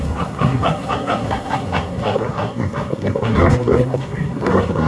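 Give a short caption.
Domestic pig grunting in a quick, uneven run of short grunts.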